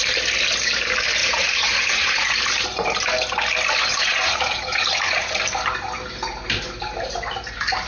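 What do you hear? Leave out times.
Water sloshing and splashing in a plastic basin as a newborn monkey is bathed by hand.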